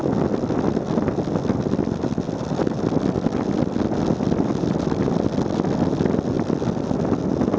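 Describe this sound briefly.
Steady wind buffeting the microphone of a bicycle-mounted compact camera during a fast downhill descent.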